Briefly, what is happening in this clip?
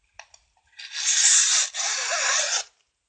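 Ribbon and cardstock handled while the ribbon is threaded through punched holes: a few light paper rustles and ticks.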